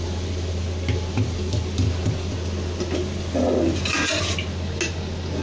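Light clicks and then a louder cluster of clinks and knocks of kitchen utensils on a countertop, about three and a half to four and a half seconds in, over a steady low hum.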